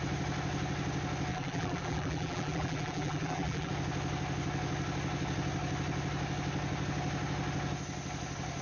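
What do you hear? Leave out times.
Band sawmill running steadily, its band-saw blade cutting lengthwise through a log, over the constant drone of the mill's drive.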